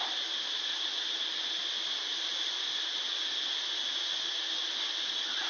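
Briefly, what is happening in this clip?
Steady hiss with a constant high-pitched whine, the recording's own background noise.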